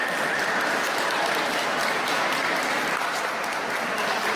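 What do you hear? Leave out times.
Audience applauding, a steady patter of many hands clapping.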